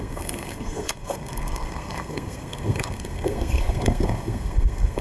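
Two sharp clicks, a loud one about a second in and a weaker one about three seconds in, over low rumble and faint handling noise from a fishing boat.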